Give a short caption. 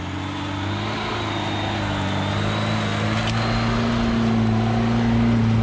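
Lada Niva 4x4's four-cylinder engine pulling under load.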